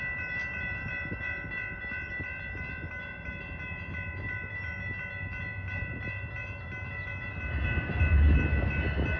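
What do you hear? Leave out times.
Railroad crossing bells ringing steadily while a passenger train rolls through, its wheels clacking over the rail joints.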